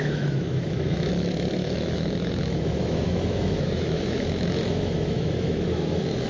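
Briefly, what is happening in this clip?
Minibike engine running hard under race throttle, its pitch rising and falling continuously as the rider accelerates and backs off through the turns, with other minibikes close by.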